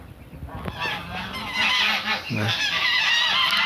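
Brown Chinese geese honking, the calls starting about two seconds in and building into a busy, overlapping chorus towards the end.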